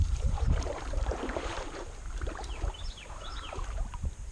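Water sloshing and lapping around a kayak under a steady low rumble, with birds chirping in short falling notes throughout.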